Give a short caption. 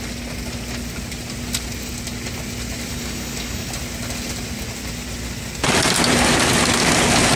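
Heavy graupel pelting lawn, pavement and leaves.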